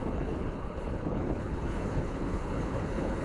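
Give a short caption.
Royal Enfield Himalayan's 411 cc single-cylinder engine running at riding speed under steady wind rush on the microphone.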